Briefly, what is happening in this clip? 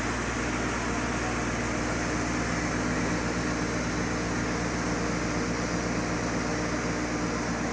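Industrial pulverizer grinding plant running: a loud, steady machine drone of the mill, its drive motor and air blower, with a constant low hum and a few steady tones that do not change.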